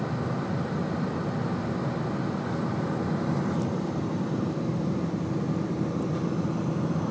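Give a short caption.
Steady jet engine and airflow noise inside an airliner cabin, the turbofans at climb power. A few steady engine tones run under the noise.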